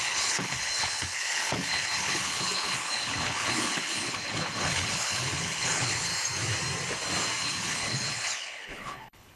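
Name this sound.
machine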